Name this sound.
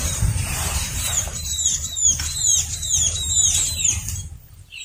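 bird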